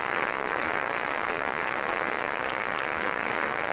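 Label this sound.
applause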